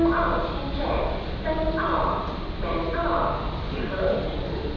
Tainan Station, East Dist., Tainan City - Station Message Broadcast
At the station platform, Station Message Broadcast